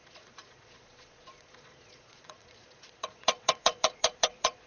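A fork tapping quickly against a metal skillet, about eight taps at roughly five a second, each with a short metallic ring. The taps start about three seconds in.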